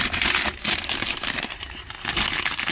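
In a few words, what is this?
packaging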